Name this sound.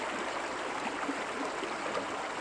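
stream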